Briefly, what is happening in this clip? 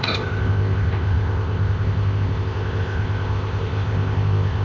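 Caterpillar 330 hydraulic excavator's diesel engine running steadily with a deep hum, with a steady whine from the hydraulics over it and a few short knocks.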